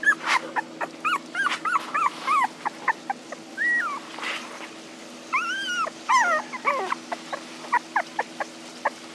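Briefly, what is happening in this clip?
Young puppies whimpering and yelping.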